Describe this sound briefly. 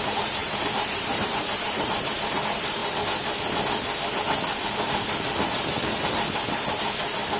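Steady hiss of steam from a Crown two-foot-gauge steam locomotive running along the track, heard from the cab.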